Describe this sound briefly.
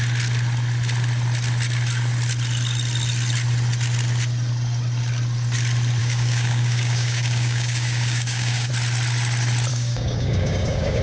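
Metal lathe running with a steady low hum while a twist drill in the tailstock chuck bores into a spinning metal bar.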